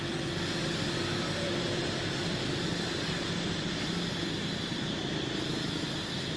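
Steady drone of a distant engine running, with a low hum and a faint high hiss over it.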